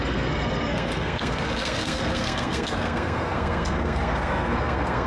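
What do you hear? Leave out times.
Close-up eating sounds over a steady street background: a crisp seaweed-wrapped rice triangle being bitten and chewed, with light crackles from its plastic wrapper.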